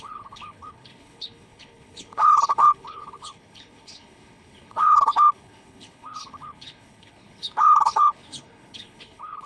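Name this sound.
zebra dove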